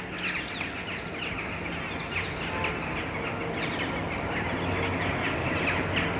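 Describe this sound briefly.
Many birds chirping and calling, fading in from silence and growing steadily louder, over a faint low steady hum.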